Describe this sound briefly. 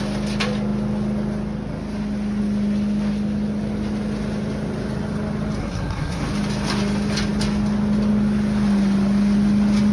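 29 HP Scag leaf and debris loader running steadily at working speed, a loud constant engine-and-fan hum. Leaves are raked into the intake hose and drawn through it with a rushing noise.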